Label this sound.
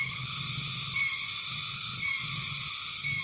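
frogs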